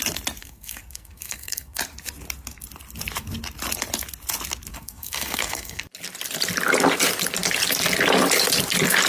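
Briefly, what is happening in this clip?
Hands squeezing a crusted pink slime ring, giving sparse sharp crackles.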